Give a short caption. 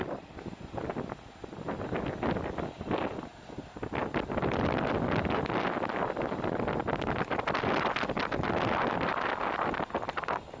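Road traffic and buses passing in the street, growing louder.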